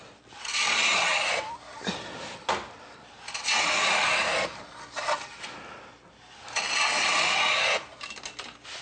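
Stanley No. 8 jointer plane taking three long strokes along the edge of a figured wood board, each a rasping shave of about a second, with light knocks of the plane between strokes. The plane is cutting against the grain, which on figured wood risks tearout.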